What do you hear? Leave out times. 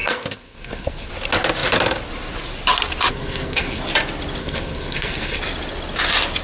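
Scattered small clicks and handling knocks.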